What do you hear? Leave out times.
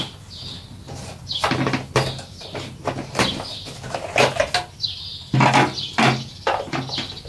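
Irregular clicks and knocks of hard plastic as a Rainbow vacuum power nozzle's housing is handled and shifted on a tabletop.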